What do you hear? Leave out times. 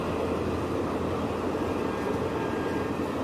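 Passenger coaches of an express train running through the station at speed, their wheels rumbling steadily on the rails.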